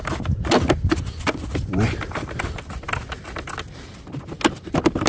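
Grey engine cover of a Kohler 20 kW standby generator knocking and clicking against the engine as it is worked back into place by hand, with a couple of sharp knocks about half a second in and a quick cluster near the end.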